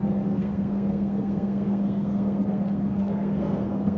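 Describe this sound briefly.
Steady room hum with a constant low tone and a rumbling background haze.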